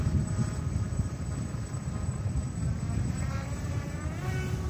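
Motor and propeller of a radio-controlled seaplane buzzing as it runs across the water, rising in pitch near the end as it throttles up to take off. Wind rumbles on the microphone, loudest at the start.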